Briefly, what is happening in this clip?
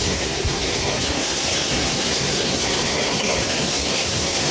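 Steady rushing of water from a jungle waterfall and its rocky stream, with faint voices now and then.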